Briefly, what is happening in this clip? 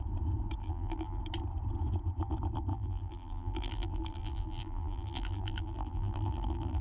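Model rocket launch heard from onboard.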